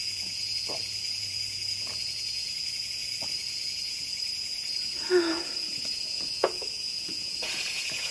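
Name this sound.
insects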